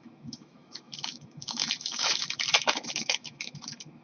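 Wrapper of a 2015-16 Upper Deck Contours hockey card pack being torn open and crinkled by hand: a few faint ticks, then a dense run of crackling about a second in that lasts some two seconds and tapers off.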